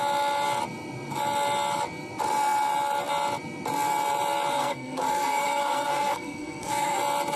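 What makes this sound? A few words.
wood lathe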